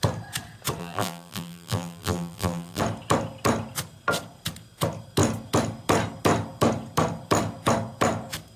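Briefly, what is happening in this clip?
Wooden pestle pounding chili peppers, garlic and salt in a mortar, grinding them into a sauce paste.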